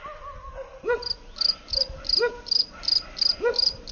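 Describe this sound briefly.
Insects trilling in forest.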